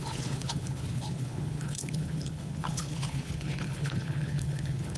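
Scattered soft clicks and taps as a soot-blackened kettle is handled with a cloth and tea is poured into a plastic cup, over a steady low hum.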